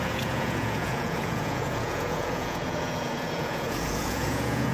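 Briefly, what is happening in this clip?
Shantui SD16 crawler bulldozer's diesel engine running steadily under load as the dozer pushes earth.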